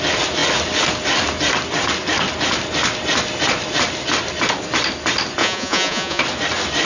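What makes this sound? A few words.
power hammer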